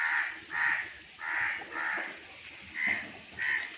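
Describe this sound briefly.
A bird calling: about ten short, harsh calls in loose groups of two to four.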